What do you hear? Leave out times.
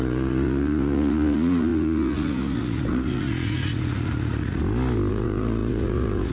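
450cc four-stroke single-cylinder dirt bike engine, heard from on the bike, revving up and easing off over and over as it accelerates and backs off around a motocross track.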